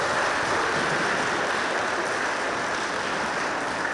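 Audience applauding: many hands clapping together in a dense, steady stream.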